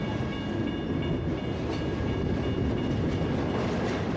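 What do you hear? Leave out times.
BNSF double-stack intermodal freight train rolling past close by: a continuous rumble of wheels on rail, broken by irregular clicks and clanks as the well cars pass over rail joints, with a thin steady high tone running through it.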